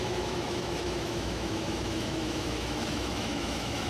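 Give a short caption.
Tobu 9000-series electric train heard from inside the car while running underground: steady wheel and track rumble with motor whine.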